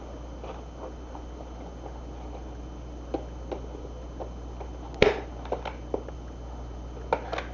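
Handling noise from a black plastic wireless lighting control panel being turned over and moved about on a table: scattered light clicks and knocks, the loudest about five seconds in. A steady low hum runs underneath.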